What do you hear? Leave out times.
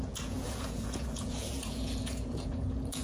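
Close-miked chewing of a sub sandwich and crunchy chips: wet mouth sounds with many short, sharp crunches and clicks, over a steady low hum.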